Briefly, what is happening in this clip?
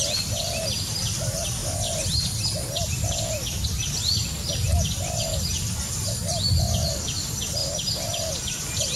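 Dove cooing.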